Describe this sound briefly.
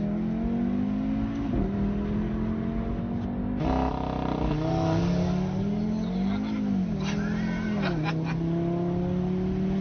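Audi RS3's turbocharged five-cylinder engine heard from inside the cabin under hard acceleration. Its pitch climbs through the revs and drops at each gearshift, across several short clips cut together.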